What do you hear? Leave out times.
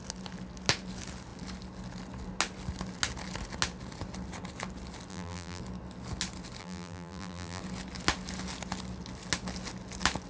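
Plastic bubble wrap being popped by hand: irregular sharp pops, sometimes several close together, amid the crinkling of the plastic sheet. A low steady hum runs underneath.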